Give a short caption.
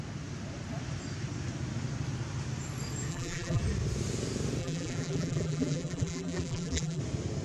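Steady low rumble of outdoor background noise, with indistinct voices.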